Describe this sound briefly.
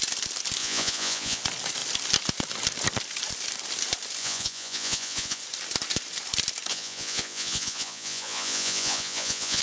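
Dry reed stalks rustling and crackling close to the microphone as someone pushes through a dense reed thicket, a continuous run of many sharp snaps and clicks.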